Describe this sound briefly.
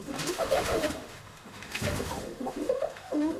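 Domestic pigeons cooing inside a pigeon loft, their warbling coos overlapping.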